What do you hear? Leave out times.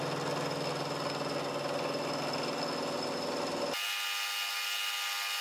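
Milling machine spindle running steadily with an end mill cutting a V-groove into a metal block, a steady machine whine.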